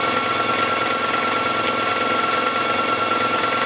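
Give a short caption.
Scattered clicks and knocks as the V-belt and pulley guard of a Myford lathe are handled.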